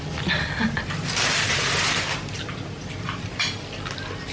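Close-up eating sounds: cooked leafy green vegetables being bitten and chewed, wet mouth sounds with a few short crisp clicks.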